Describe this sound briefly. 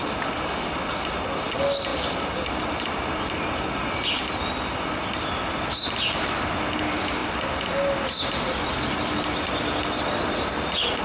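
Garden birdsong: scattered short, high chirps from small birds.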